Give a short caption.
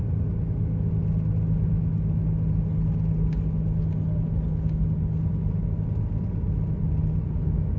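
Peterbilt 379's Detroit Diesel Series 60 inline-six running through straight pipes, heard from inside the cab as the truck drives along, a steady low engine rumble.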